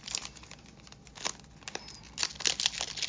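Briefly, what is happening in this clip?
Crinkly wrapper of a photocard pack being torn open and crumpled by hand.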